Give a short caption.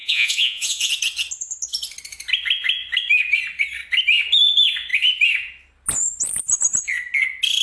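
Chestnut-capped thrush (anis kembang) singing a long, nearly unbroken run of rapid, varied phrases mixing high notes with fast chattering.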